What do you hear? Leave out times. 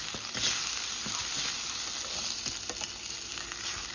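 Chopped garlic, shallot and red chilies sizzling steadily in hot olive oil in a wok, stirred with a spatula that scrapes and clicks against the pan.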